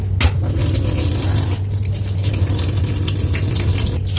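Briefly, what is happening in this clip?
Water running from a kitchen faucet into a stainless-steel sink while the soapy basin is scrubbed and rinsed.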